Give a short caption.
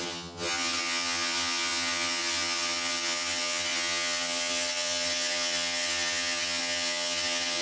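Wheeled log-cutting chainsaw rig with an electric motor, its long vertical bar cross-cutting down through a large log.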